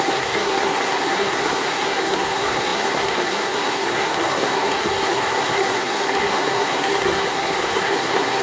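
Steady mechanical running of a cine film projector, its motor and film transport making an even, unchanging whirr with no rise or fall.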